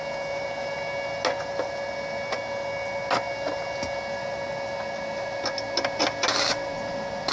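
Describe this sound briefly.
Arc welding.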